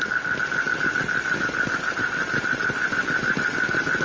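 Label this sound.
rain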